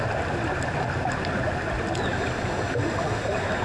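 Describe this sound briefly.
Underwater reef ambience heard through a camera's waterproof housing: a steady muffled rushing, with faint scattered clicks.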